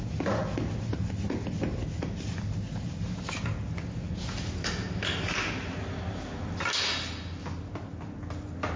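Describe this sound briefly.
Bread-making at a tandoor.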